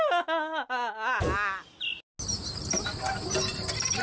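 A high, wavering voice-like sound ending in a quick falling glide, then a sudden cut to outdoor background noise with insects chirping.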